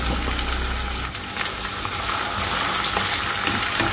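Minced beef sizzling as it fries in hot oil in a nonstick pan. A wooden spatula stirs and scrapes it, with scattered small clicks. A low rumble underneath stops about a second in.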